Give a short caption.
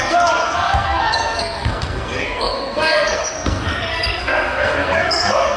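Basketball game in a gym: a basketball bouncing on the hardwood floor, with sneakers and the indistinct calls of players and spectators echoing in the large hall.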